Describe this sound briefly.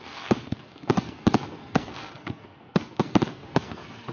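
Fireworks display.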